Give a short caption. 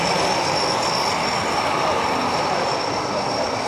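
Model diesel locomotive running along its track.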